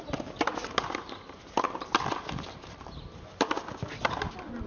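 Frontenis rally: the ball struck by racquets and hitting the court wall. It makes a string of sharp hits at uneven intervals, some coming in quick pairs.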